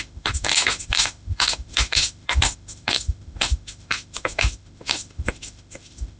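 Paper book page flipped back and forth quickly (a Flip-O-Rama), making a quick series of crisp paper flaps, about three a second, that fade out near the end.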